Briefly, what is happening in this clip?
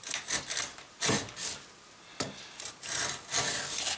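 Stanley No. 71 router plane's blade paring wood from the bottom of a groove across the grain, a run of short, irregular scraping strokes with brief pauses between them. It is taking out the last of the waste to level the groove's bottom flat.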